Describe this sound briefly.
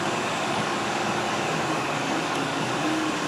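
Diesel train running along the line, heard from inside the car: a steady rumble of wheels and running gear under a constant hum.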